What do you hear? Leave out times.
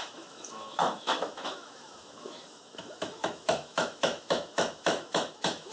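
Sharp knocks on wooden boards: a few scattered ones.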